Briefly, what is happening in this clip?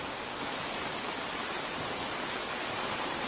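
Steady heavy rain.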